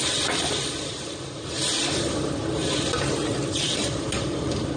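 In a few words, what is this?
wok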